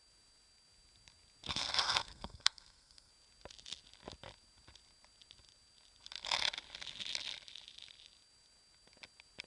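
Handling noise on a handheld camera's microphone: rustling and rubbing in two bursts, about one and a half and six and a half seconds in, with scattered clicks between them.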